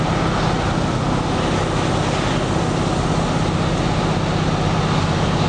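Tour bus driving at a steady speed, heard from inside the cabin: a constant low engine hum under even road and tyre noise.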